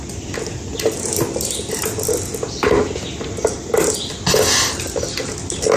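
Light, scattered taps and knocks from a kitten batting at a pink plastic tiered cat ball-track toy, its balls moving in the track, with soft paw patter on the floor.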